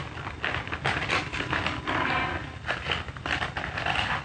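Folding hand fan being waved close to the microphone: irregular rustling with soft clicks from its folds and ribs.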